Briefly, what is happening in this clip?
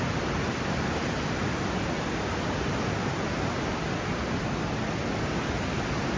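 Whitewater rapids of the Niagara River rushing in a steady, unbroken noise.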